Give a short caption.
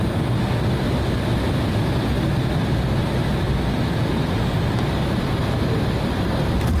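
Steady roar inside the cabin of an Embraer 170 regional jet: turbofan engines and airflow, heavy in the low end.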